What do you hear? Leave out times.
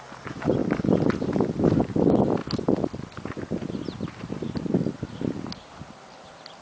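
Footsteps of a person walking backward across a paved lot.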